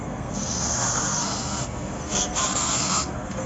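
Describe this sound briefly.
Cockatiel chick making harsh, hissing calls: a couple of short ones.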